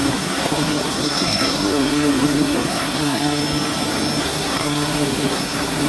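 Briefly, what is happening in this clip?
AOKE DCZ70 flatbed CNC cutter running as it cuts corrugated plastic sheet: a steady whirring of its vacuum hold-down blower and head motors, with a low hum that comes and goes as the cutting head moves.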